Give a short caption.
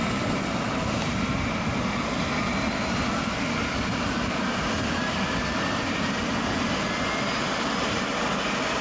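Turbine helicopter running on the ground with its main rotor turning: a steady rush with high whines that climb slowly in pitch as the engine spools up.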